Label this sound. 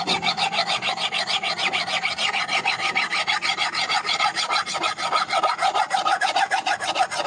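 file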